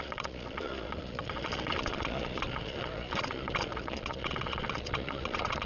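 Mountain bike riding fast down a dirt trail covered in dry leaves: tyres running over the ground and the bike rattling in an irregular stream of small clicks and knocks.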